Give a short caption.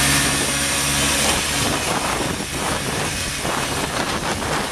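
Kubota B3200 compact tractor's three-cylinder diesel engine running steadily while it works a front loader in gravel.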